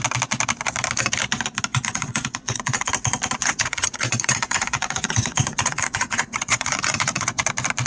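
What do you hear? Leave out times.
Fast, continuous typing on an Epomaker TH80-X 75% gasket-mounted mechanical keyboard.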